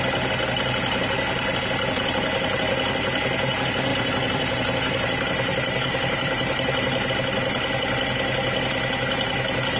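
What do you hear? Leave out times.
Electric drill running steadily with a 14 mm masonry bit grinding slowly into a ceramic toilet-cistern lid to enlarge the hole. There are three short, louder, hissing spells.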